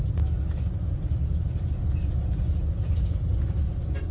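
Inside a moving bus: steady low engine and road rumble, with a few light rattles and clicks.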